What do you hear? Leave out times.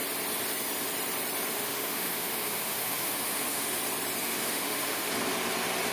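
Large sawmill band saw running and cutting a teak beam into boards: a loud, steady machine hum and blade noise.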